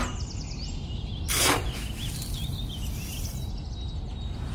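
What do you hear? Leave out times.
Small tin buckets and a metal scoop clinking and scraping as they are handled and filled with sand and cement mix, in scattered light knocks.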